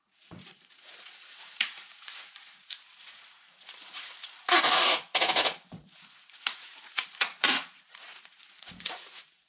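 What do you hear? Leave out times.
Bubble wrap and a plastic mailer bag crinkling and crackling as an item is wrapped and bagged, with sharp snaps throughout.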